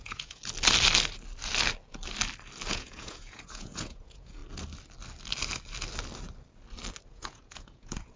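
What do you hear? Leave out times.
Dry soap cubes and shavings being crushed and crumbled by hand: crisp crunching and crackling in uneven bursts, with a few sharp snaps in between.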